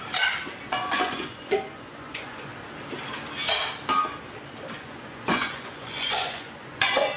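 Dishes and utensils clinking and clattering as food bowls are handled and filled at a counter: a series of sharp, irregularly spaced clinks, some with a short ring.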